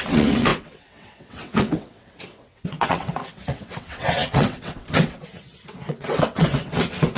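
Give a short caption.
Rustling, crinkling and scraping of plastic and foil wrapping against cardboard as gloved hands dig packaging out of a cardboard box, in irregular bursts of handling noise.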